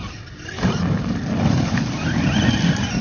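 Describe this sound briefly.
Brushless-converted Traxxas E-Maxx RC monster truck (6-pole 1900kv motor on a 4-cell pack) driving on a dirt track: the motor's whine rises and falls in pitch with the throttle.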